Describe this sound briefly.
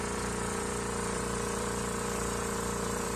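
Hatlapa W 220 reciprocating air compressor running on test: a loud, steady mechanical clatter with a rapid, even beat.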